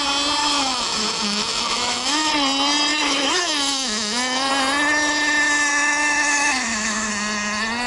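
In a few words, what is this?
nitro engine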